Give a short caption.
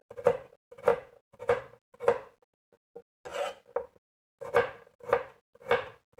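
Carrots being sliced on a hand vegetable slicer.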